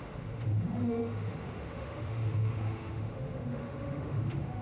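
Swaraj tractor diesel engines running hard under heavy load, towing in tandem to drag a loaded trolley through wet mud. The engine note swells and eases several times as they pull.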